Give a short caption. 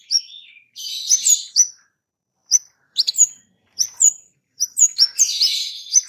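Orange-headed thrush (kemade) calling loudly: quick runs of short, sharp, high "cit" chirps that drop in pitch, mixed with bursts of twittering, with brief pauses between the runs.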